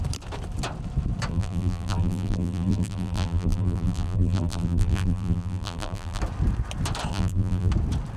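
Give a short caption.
Gusty wind buffeting the microphone in heavy, uneven rumbles.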